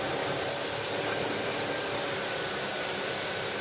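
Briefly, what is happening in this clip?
A motorboat's engine running under way.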